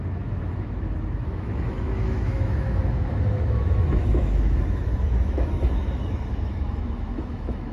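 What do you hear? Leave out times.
Hiroshima Electric Railway Green Mover LEX low-floor tram passing close by on street track.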